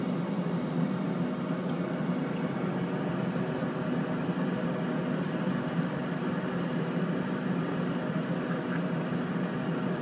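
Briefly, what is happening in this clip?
Heavy diesel engine of logging machinery running steadily.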